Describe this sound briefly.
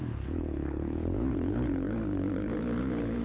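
Motocross dirt bike engine, heard from on board, revving hard and easing off again and again as the rider works the throttle around the track.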